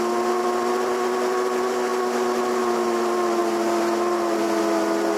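Electric motor and propeller of an E-flite Piper Cherokee RC model plane whining steadily in flight, heard from a camera on the plane with air rushing past. The pitch rises slightly early on, then eases down slowly as the plane banks.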